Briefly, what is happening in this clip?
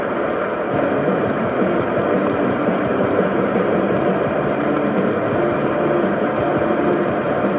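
Xhdata D-109 portable radio's speaker playing a weak, fading medium-wave signal on 690 kHz: steady static and hiss with the station's program audio sunk beneath it, no words coming through.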